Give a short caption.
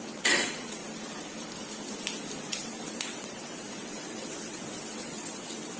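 Scattered clinks and knocks of a steel spoon and spatula against a plate, board and non-stick tawa, over a faint steady hiss.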